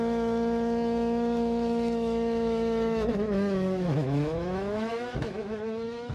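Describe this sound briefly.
Motor vehicle engine sound, a car or truck pulling away.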